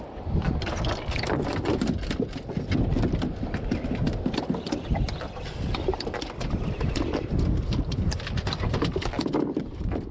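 Freshly caught grey triggerfish flapping in a plastic fish box and on the boat's deck: a fast, uneven run of knocks and slaps that thins out near the end.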